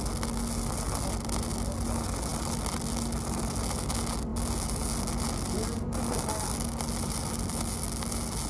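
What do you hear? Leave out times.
Gasless flux-cored wire welding arc running continuously with a steady crackling hiss, over a steady low hum.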